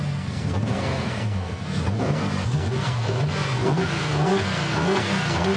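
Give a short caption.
Nissan 300ZX's VG30DE V6 being revved up and down with throttle blips. In the first part it misfires on cylinder two, whose fuel injector has failed open-circuit, and runs rough and slow to respond. After a cut it revs crisply in about five quick blips with the injectors replaced.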